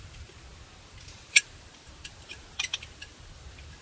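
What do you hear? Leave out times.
A narrow whittling knife making small cuts in butternut wood: about eight short, crisp snicks at irregular intervals as fine chips are sliced from the carving.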